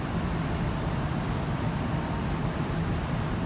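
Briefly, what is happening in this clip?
Steady low rumble with a hiss over it from a ferry's machinery under way, unchanging throughout.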